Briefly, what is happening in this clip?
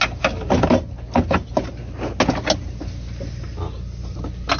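Scattered clicks, knocks and rattles of a plastic blower fan controller and its wiring connectors being worked loose and pulled out of a truck's dashboard, over a steady low hum.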